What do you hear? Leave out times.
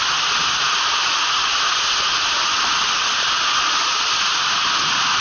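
Water rushing down an enclosed water-slide tube under a sliding rider, a loud, steady hiss.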